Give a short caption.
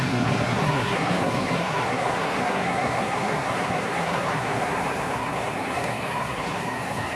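Air conditioner's indoor air handler running.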